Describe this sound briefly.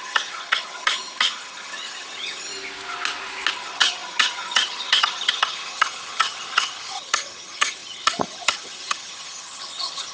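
A wooden mallet drives a wooden stake into the ground.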